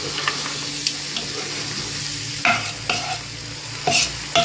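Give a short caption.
Beans and chopped vegetables sizzling in olive oil in a pot, being sautéed to soften, stirred with a wooden spoon that knocks irregularly against the pot.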